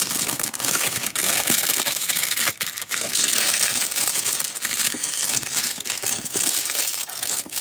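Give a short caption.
Plastic cling film crinkling and rustling with many small crackles as it is handled and wrapped around a batch of body scrub; the sound starts suddenly.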